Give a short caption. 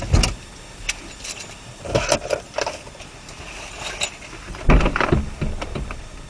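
Inside a stationary car.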